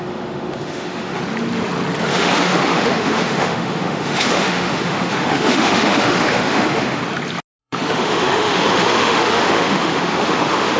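Wind blowing outdoors, a rushing hiss that swells and eases in gusts, over a faint steady low hum. The sound drops out completely for an instant about two-thirds through.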